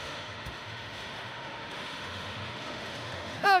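A steady hiss of background noise, even and unchanging, with no distinct events. Near the end a high-pitched voice says "Oh".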